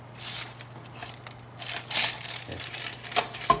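Metal tongs scraping and crinkling the aluminium foil on a toaster oven tray as toasted pandesal are lifted out, in several short scrapes and rustles over a faint steady low hum.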